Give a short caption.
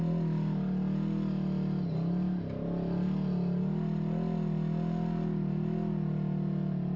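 Off-road vehicle engine running under load, its pitch rising and falling with the throttle.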